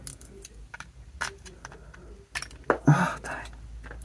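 Plastic Lego bricks clicking and scraping as pieces are pried apart by hand. There are scattered single clicks, then a louder cluster of clicks about three seconds in.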